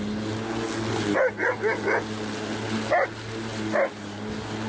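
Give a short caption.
Alaskan malamute barking at a running lawn mower.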